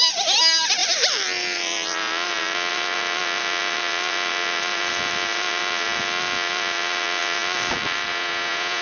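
Small two-stroke engine of a handheld gas trimmer revving up and down in quick bursts for about two seconds, then running steadily at a constant speed.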